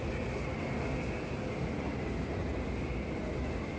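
Steady low rumbling background noise with a faint hiss, even throughout, with no distinct events.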